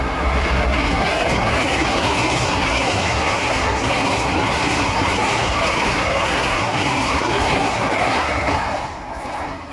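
JR East E353 series limited express electric train passing through a station at speed without stopping. The rush of wheels on rail swells quickly, with a rhythmic clickety-clack of wheels over rail joints, then fades as the train draws away, with one sharp click near the end.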